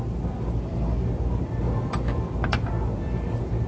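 A metal spoon clicking a few times against a glass measuring cup while mixing flour and water, the clicks falling about two seconds in and just after, over a steady low background rumble.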